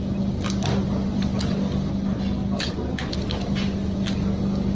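Shells of large raw prawns cracking and clicking as they are peeled by hand, in scattered sharp clicks with one louder crack a little before a second in. A steady low hum runs underneath.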